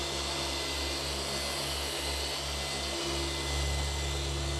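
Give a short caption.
Rupes machine polisher running with its pad held flat on the paint, compounding out wet-sanding marks in short scrubbing passes: a steady motor whir.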